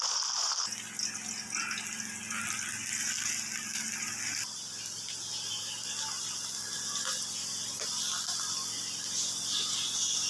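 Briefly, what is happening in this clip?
Sliced onions hitting hot oil in a wok.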